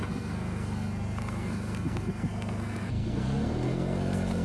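TGB Blade 1000 ATV's V-twin engine running steadily at low speed, then rising in pitch as it accelerates, about three seconds in. A couple of brief clicks sound just past two seconds.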